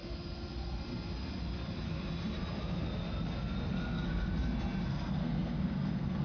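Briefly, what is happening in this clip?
Vario LF2 plus low-floor tram accelerating away, heard from inside the passenger car.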